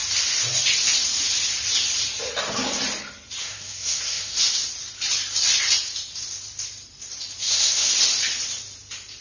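Water splashing and dripping while wet cat fur is scrubbed by hand, coming in repeated short hissing bursts, with a brief louder sound near the end.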